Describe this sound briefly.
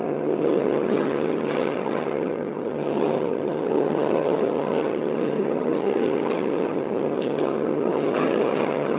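Ice hockey play heard close to the goal: a steady scraping of skate blades on the ice, broken by sharp clacks of sticks and the puck.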